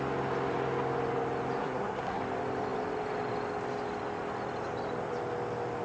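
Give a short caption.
ACA P-50 outdoor warning siren sounding its steady alert tone during a test, several notes held together and drifting slowly a little lower in pitch.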